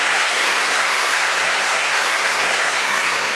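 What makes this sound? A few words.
audience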